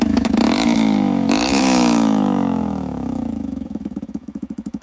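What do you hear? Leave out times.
A motorcycle engine running close by with a loud, fast, even exhaust beat.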